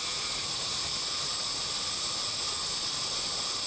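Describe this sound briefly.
Harbor Freight mini mill running, its spindle giving a steady high whine as an end mill cuts flats on a brass rod held in a dividing head.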